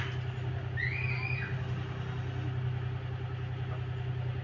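Engine of a pile-driving rig running steadily with a low drone, with a short knock at the very start and a brief high squeal that rises and falls about a second in.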